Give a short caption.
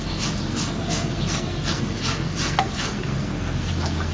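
Water splashing as raw pork is washed by hand in a metal bowl of water.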